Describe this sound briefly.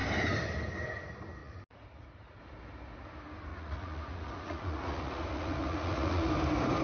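Amtrak stainless-steel passenger cars rolling past on the rails, with steady wheel noise and a high steady ring.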